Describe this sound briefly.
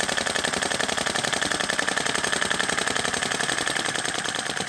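Sai Hu SH-02 flame-licker vacuum engine running fast, with a rapid, steady clatter from its valve gear and flywheels, running as delivered with no timing or other adjustments.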